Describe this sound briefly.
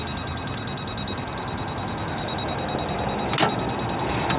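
Three sharp clicks from pressing the metal keypad and handling the handset of an outdoor GTL wall phone.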